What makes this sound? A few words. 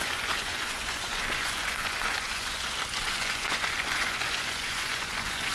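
hiss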